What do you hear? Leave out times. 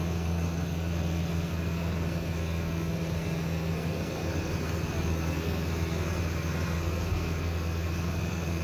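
Engine of a large road vehicle running steadily on the move, heard from the cab as an even low drone.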